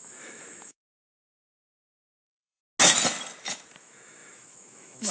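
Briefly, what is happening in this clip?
A thrown hammer smashing into a glass-fronted target.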